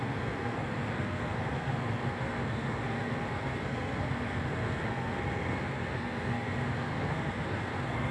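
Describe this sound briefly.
Steady roar of an airliner's jet engines and rushing air heard inside the passenger cabin during the climb after takeoff, with a faint steady whine.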